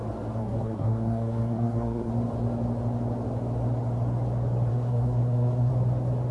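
A steady, low mechanical drone with a humming pitch, a little louder through the middle, with no distinct clicks or calls over it.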